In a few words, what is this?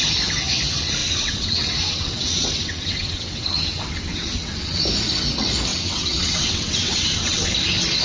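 ambience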